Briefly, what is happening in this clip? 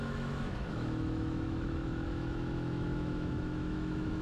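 Moto Morini X-Cape 650's parallel-twin engine running as the motorcycle is ridden at road speed.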